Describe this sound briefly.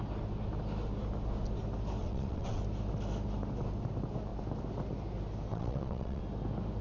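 Show-jumping horse cantering and jumping on a sand arena: soft hoofbeats and scattered knocks over a steady low hum, with distant voices.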